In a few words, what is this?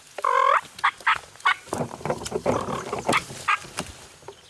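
turkey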